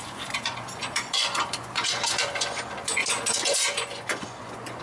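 Irregular metallic clicks and clinks of tow-dolly chains and hooks being handled under the front of a car.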